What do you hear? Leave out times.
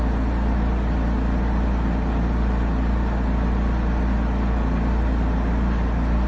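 A steady low mechanical hum over a deep rumble.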